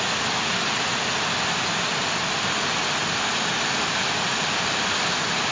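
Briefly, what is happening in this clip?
Steady rush of white water: a mountain stream cascading between boulders and a waterfall pouring into a plunge pool.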